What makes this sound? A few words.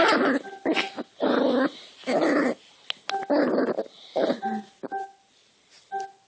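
dog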